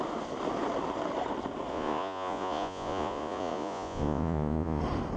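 Snowboard sliding and scraping over packed snow, with wind rushing over the board-mounted camera's microphone. About four seconds in, a heavier low wind buffeting joins in.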